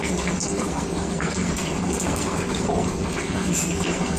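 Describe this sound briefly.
Chicken curry simmering in a wide aluminium pot, faint scattered bubbling pops and ticks over a steady low hum.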